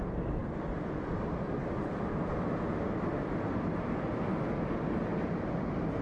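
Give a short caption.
Large car ferry's machinery running with a steady, loud rumble as it manoeuvres at the berth.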